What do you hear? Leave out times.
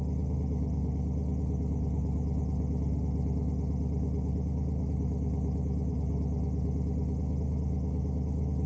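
6.0-litre LS V8 idling steadily after a cold start.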